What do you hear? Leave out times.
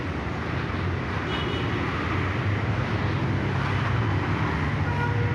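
Steady city road traffic, cars running past on a busy street beside the pavement.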